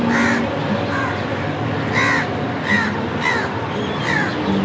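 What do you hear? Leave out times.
Crows cawing repeatedly, about a dozen short calls that fall in pitch, over a steady background hiss.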